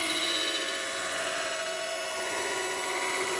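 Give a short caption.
A loud, dense drone of many held tones over a steady hiss.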